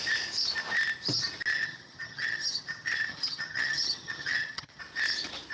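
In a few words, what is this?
animal chirps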